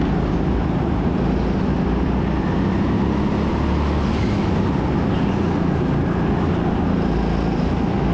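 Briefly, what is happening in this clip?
Onboard sound of a racing go-kart's engine running steadily at speed over a continuous rush of noise. Its pitch rises and falls gently through the corners.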